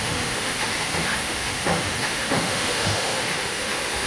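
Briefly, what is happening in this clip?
Sand unloading from Faccs hopper wagons.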